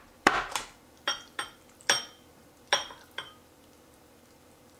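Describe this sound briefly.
Clusters of clicks, knocks and clatter of kitchenware: a glass food-storage container with a snap-lock lid being unclipped and handled on a wooden cutting board, with dishes and utensils knocked about.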